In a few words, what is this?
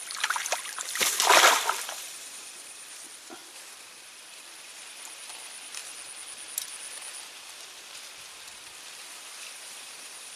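water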